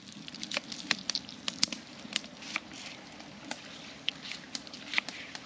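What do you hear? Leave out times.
Food frying in a pan over a campfire, a loud steady sizzle.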